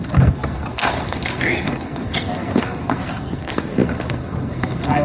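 Sharp knocks and clacks of sticks and ball on an outdoor ball hockey rink, the loudest a short thump just under half a second in, with lighter clicks later. Players' voices carry faintly, and one voice comes in clearly near the end.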